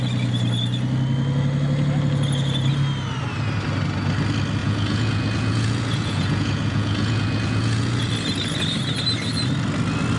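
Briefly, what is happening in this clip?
Heavy vehicle engine running.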